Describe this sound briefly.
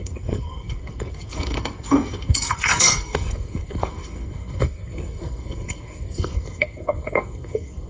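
A table knife scraping jam across toast and clinking against a glass jam jar, with scattered clicks and knocks as the jar is handled.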